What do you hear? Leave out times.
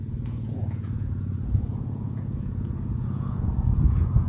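Wind buffeting the camera microphone.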